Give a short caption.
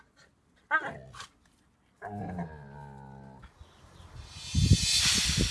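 American Akita dogs making low play growls and grumbling vocalisations in several short bouts.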